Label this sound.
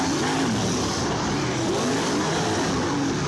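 race car engine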